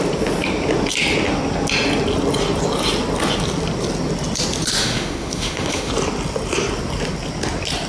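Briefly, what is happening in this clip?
Close-miked chewing and biting of a person eating spicy instant noodles and chicken, with sharp mouth clicks and smacks now and then.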